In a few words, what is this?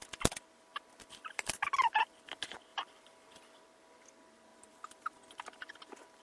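handling noise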